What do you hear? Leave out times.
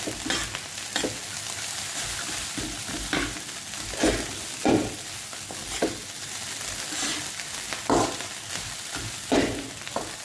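Fried rice being stir-fried in a metal wok.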